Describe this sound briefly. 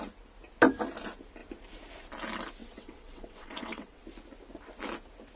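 Mouth noises of a person tasting a mouthful of cider: a string of short, faint slurps and smacks.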